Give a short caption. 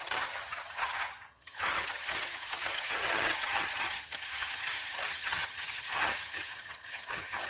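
Newspaper pages being turned and handled, the paper rustling and crinkling in separate bursts with short pauses.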